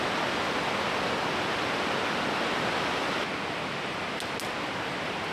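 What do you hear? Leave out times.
Steady rush of a river flowing, with a scattering of short, sharp clicks and pops over it.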